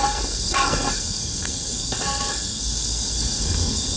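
Steady high-pitched chirring of insects in the grass and trees. A toddler's short voice sounds at the start, with a brief sharp sound about a second in.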